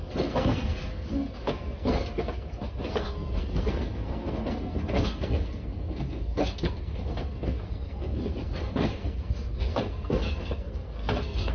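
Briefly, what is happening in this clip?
Pakistan Railways passenger coaches rolling slowly past at track level while shunting: steel wheels knock irregularly over the rail joints above a steady low rumble from the bogies.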